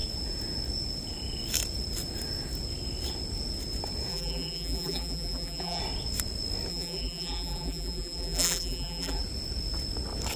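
Insects keep up a steady high-pitched whine, with short chirps about once a second, over the low rustle of a wet gill net being hauled out of the water. A few sharp clicks come from the net and hands, the clearest about one and a half seconds in and near the end.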